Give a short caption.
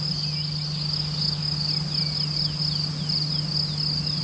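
A steady, high-pitched insect trill running without a break, over a low steady hum.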